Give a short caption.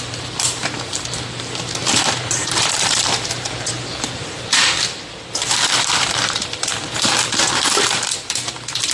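Plastic packaging crinkling and rustling in irregular bursts as a packet of fish balls is handled.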